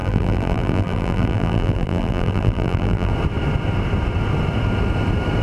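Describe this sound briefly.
Motorcycle riding at a steady cruising speed: a loud, steady rush of wind on the microphone over the engine, with a faint whine that drifts slowly up and down in pitch.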